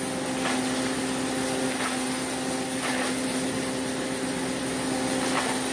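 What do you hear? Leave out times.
Old maize grinding mill running steadily with a constant hum, grinding corn cobs fed by hand into its hopper. Short knocks come at uneven intervals as the cobs are broken up.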